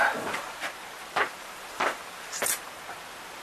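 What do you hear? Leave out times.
Scattered faint knocks, clicks and rustles in a small quiet room as a person gets up from a chair and moves about.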